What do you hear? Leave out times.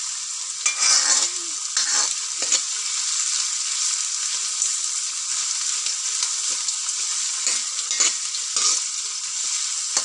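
Diced carrots and peas frying in oil in a metal wok, a steady sizzle, while a metal spoon stirs them, scraping and knocking against the wok at irregular moments.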